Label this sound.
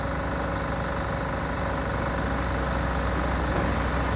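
diesel locomotive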